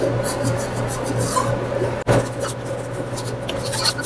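Paper wipe rubbing and scrubbing against the brass inlet fitting of a gas regulator, cleaning it with acetone, in short irregular strokes over a steady low hum.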